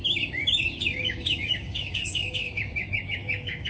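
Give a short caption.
Dawn chorus of several songbirds singing at once: overlapping rapid trills and fast series of repeated chirps, one after another, over a steady low hum.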